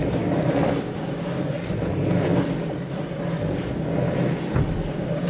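Drawing machine running steadily: a low mechanical hum with the whir of its turning wooden discs and linked arms, and one light click a little before the end.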